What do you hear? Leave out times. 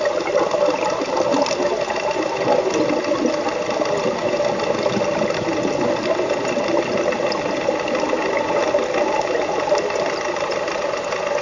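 Underwater sound heard by a scuba diver.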